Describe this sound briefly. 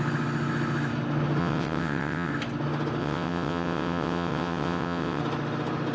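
Blackstone BTC 100 Hydro PTO-driven wood chipper running with a steady drone that shifts pitch a few times.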